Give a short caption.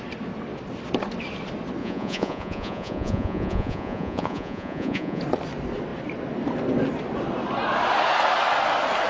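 A tennis rally on a hard court.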